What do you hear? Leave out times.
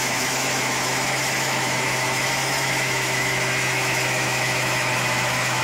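Countertop blender running steadily, blending avocado, banana and milk into a smoothie.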